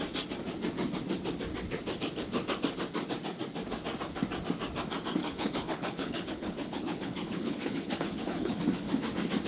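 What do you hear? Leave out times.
Steam locomotive hauling a train of coaches, its exhaust beating steadily together with the rattle of the coach wheels on the rails, heard from an open window of a carriage behind it.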